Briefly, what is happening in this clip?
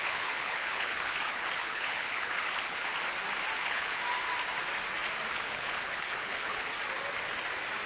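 Large concert-hall audience applauding, breaking out abruptly and keeping up at a steady level.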